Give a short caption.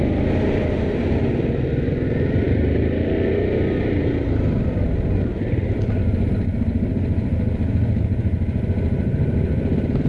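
Yamaha Grizzly 700 ATV's single-cylinder engine running at a steady trail-riding throttle, with small rises and dips in engine speed.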